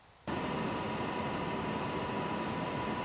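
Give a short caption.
A car driving on a paved road.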